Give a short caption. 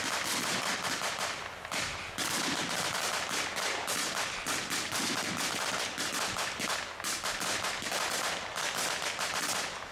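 Blank-firing WWII rifles and machine guns.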